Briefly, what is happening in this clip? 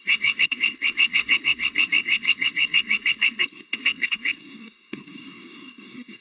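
Juvenile osprey food calling.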